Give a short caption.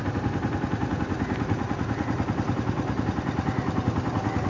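Motorcycle engine running steadily, with a fast, even pulse.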